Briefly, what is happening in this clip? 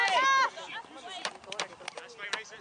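Indistinct shouting and calling from spectators and players across an open soccer field.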